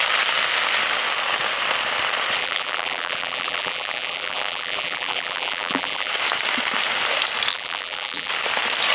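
Gator bites deep-frying in hot grapeseed oil in a wok: a steady, dense sizzle and crackle of bubbling oil.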